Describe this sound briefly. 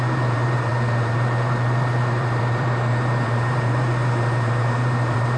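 Bench fume extractor fan running steadily: an even whooshing hum with a low drone and a thin high whine on top.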